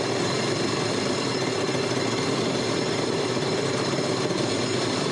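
The 1990 Sea-Doo SP's Rotax 587 two-stroke twin running steadily on carb cleaner sprayed into the carburettor intake, on its first start attempt.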